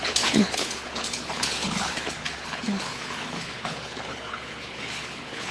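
A small dog's claws clicking on a hardwood floor as it moves about, in scattered irregular ticks.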